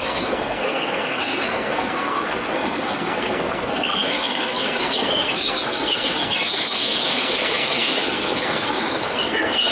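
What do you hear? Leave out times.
Several birds calling and chirping over steady outdoor background noise.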